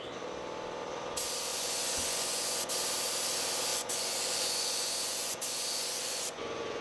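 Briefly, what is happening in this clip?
Air-fed paint spray gun hissing loudly as primer is sprayed onto a bus.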